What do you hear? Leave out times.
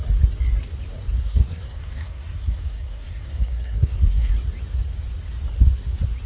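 Wind rumbling in gusts on the microphone.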